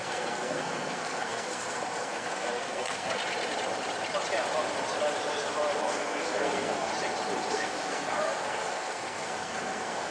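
Class 47 diesel locomotive's Sulzer engine running steadily while the train stands, with a faint steady whine over the engine noise and one sharp click about three seconds in; voices in the background.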